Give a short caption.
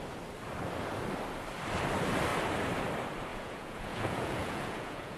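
Ocean surf.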